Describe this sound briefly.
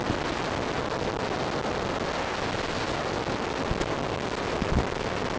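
Steady loud hiss and rush with no engine tone.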